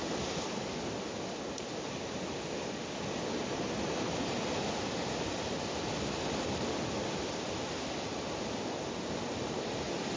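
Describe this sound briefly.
Rough Black Sea waves breaking and washing over shoreline rocks: continuous surf that swells and eases slowly.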